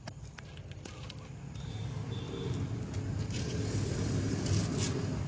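A motor vehicle's engine running steadily, getting louder over a few seconds as it draws near, with a few short clicks.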